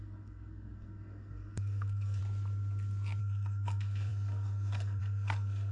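Dog chewing and crunching on something, a string of small irregular crunches, over a steady low hum that starts about one and a half seconds in.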